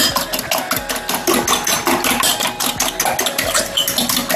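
Metal fork beating raw eggs in a glass bowl: rapid, even clicking of the fork against the glass, about eight strokes a second.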